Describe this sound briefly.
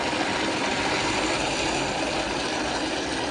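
Small automatic submersible bilge pump running steadily inside a plastic sump box while a garden hose sprays into it on a shower setting, the pump discharging water out through its outlet as fast as it comes in.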